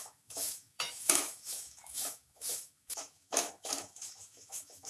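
Spatula scraping and stirring pieces of jaggery around a steel kadhai in short, rhythmic strokes, about two a second. The jaggery is just starting to melt on a slow flame.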